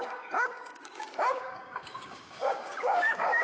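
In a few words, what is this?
dog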